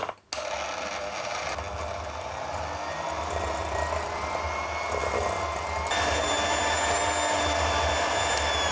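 Electric hand mixer running, its twin wire beaters whisking egg yolk and vanilla into creamed butter in a glass bowl. After a few clicks at the start, its steady whine steps up in pitch and loudness about five and a half seconds in, then falls in pitch as the mixer winds down near the end.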